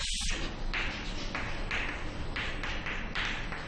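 Chalk writing on a chalkboard: about ten short, scratchy strokes in quick succession as letters are written and a line is ruled.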